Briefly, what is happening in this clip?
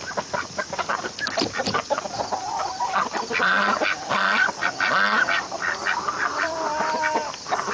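A flock of domestic ducks quacking in short, repeated calls, mixed with chickens clucking.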